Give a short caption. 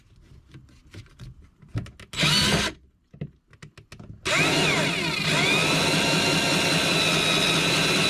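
Cordless drill boring through the moulded plastic wall of a kayak's battery compartment.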